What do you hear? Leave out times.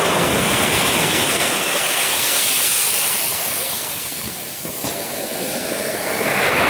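Ocean surf breaking on a sandy beach.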